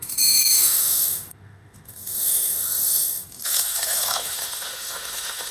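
Water poured in a stream onto basmati rice in a glass bowl, in runs that start and stop abruptly. A louder pour of about a second comes first, then two longer runs.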